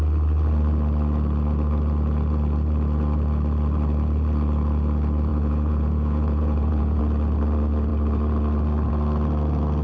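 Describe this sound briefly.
Propane-fuelled pulsejet engine on a go-kart running continuously with a loud, steady low-pitched drone, its pitch shifting slightly a couple of times.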